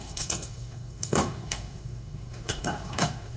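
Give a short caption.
Eyeshadow blending brush worked over the eyelid: a faint string of short, irregular scratchy strokes.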